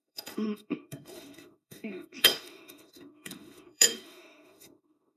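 A spoon stirring sugar-coated cookie pieces in a ceramic bowl: short scrapes and taps against the bowl, with two sharp, ringing clinks about two and three and a half seconds in.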